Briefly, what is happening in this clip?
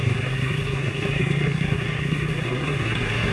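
ATV engine running under way, its pitch rising and falling as the throttle opens and closes, with a few sharp knocks.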